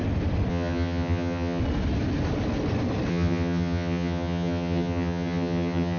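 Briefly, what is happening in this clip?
Double-stack intermodal container well cars rolling past at speed, their steel wheels running steadily on the rails.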